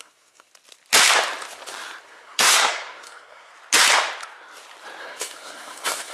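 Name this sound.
shotgun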